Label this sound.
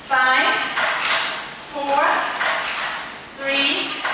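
voice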